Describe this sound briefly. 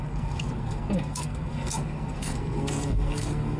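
Close-up chewing and biting of fried chicken.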